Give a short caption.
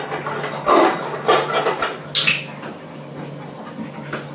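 English bulldog snuffling and snorting at the floor.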